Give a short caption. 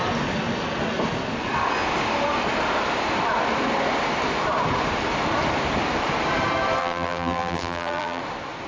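A passenger train of LHB coaches rolls past slowly as it departs, its wheels clicking over rail joints over a steady rumble.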